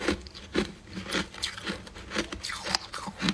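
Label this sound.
freezer frost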